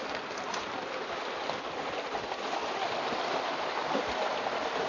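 Steady rush of flowing water, a continuous even hiss with no breaks.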